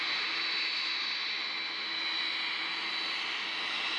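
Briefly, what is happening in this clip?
Jet aircraft engines running steadily: a constant rush with a high whine held at one pitch.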